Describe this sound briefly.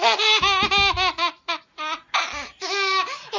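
A toddler laughing hard: repeated fits of high-pitched belly laughter that break off and start again.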